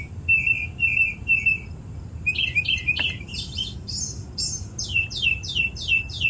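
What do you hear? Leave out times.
Birds singing: a long series of varied chirps and rapid trills, one short phrase after another with brief gaps.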